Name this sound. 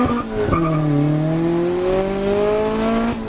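car engine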